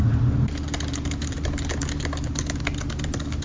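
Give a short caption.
Typing on an Apple MacBook laptop keyboard.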